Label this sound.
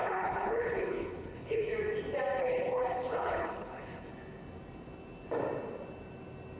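PA announcement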